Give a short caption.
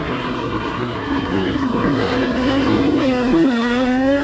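Honda CR250 two-stroke motocross engine revving hard under load. Its pitch climbs and drops again and again as the throttle opens and shuts.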